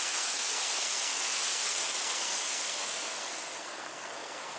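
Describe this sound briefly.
Water of a waterfall and rocky stream falling and cascading over rocks: a steady, loud rushing, bright and hissy in tone.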